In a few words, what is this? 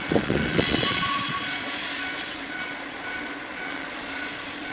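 diesel railcar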